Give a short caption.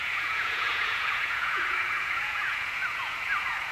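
Nature ambience: birds chirping over a steady high hum, with a few faint low hoots.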